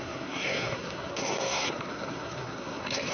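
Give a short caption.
A person slurping a mouthful of cheese-covered tteokbokki.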